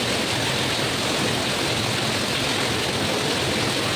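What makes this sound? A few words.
hiss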